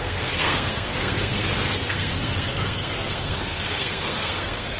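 Heavy rain pouring down, a steady dense hiss of rain falling on surfaces.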